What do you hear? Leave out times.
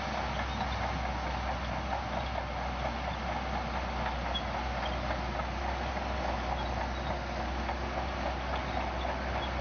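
Shantui DH17C2 bulldozer at work: its diesel engine running steadily under load, with a dense, rapid clanking from its steel tracks.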